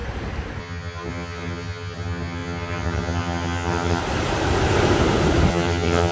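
Small ocean waves washing onto a sandy beach, one wave swelling and breaking about five seconds in before the wash subsides.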